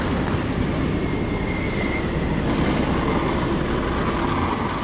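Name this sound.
cannon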